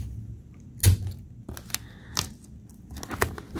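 Hands handling a paper sheet taped to a cardboard tissue box: a few short, sharp rustles of paper and tape, the loudest about half a second in.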